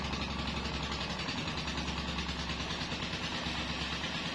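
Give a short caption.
Band sawmill's drive machinery running steadily, a loud mechanical drone with a fast pulsing beat.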